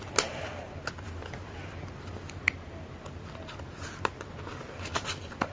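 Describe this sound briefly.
Pokémon trading cards being handled: faint sliding and rustling of cardstock as the cards are fanned and stacked, with scattered sharp clicks.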